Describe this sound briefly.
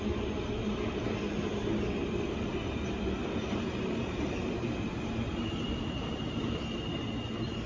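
New York City subway train running along the far track of a station: a steady rumble of steel wheels on rail.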